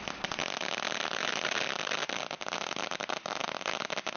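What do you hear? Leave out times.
A 9-shot 200 g consumer firework cake going off. It starts with a steady hissing spray.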